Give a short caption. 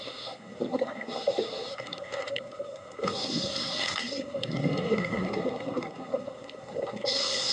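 Scuba diver breathing through a regulator underwater: a hissing breath in.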